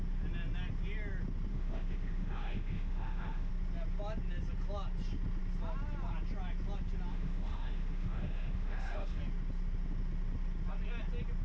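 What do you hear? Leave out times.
Kioti RX7320 tractor's diesel engine idling steadily, heard from inside the cab.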